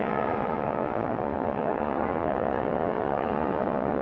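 Loud, steady crowd noise: many voices at once filling a large hall, with no single speaker standing out.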